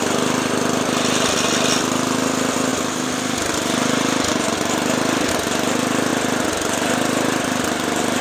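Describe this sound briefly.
Briggs & Stratton Intek 206 single-cylinder engine on a McLane reel mower running rough and uneven. The owner takes the roughness for a bad aftermarket carburetor, leaving the engine underpowered.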